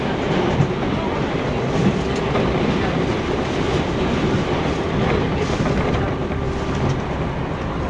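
Running sound of a JNR 165 series electric multiple unit heard from inside a passenger car at speed: a steady rumble of wheels on rail with a constant hum. A few faint clicks from the rail joints come through it.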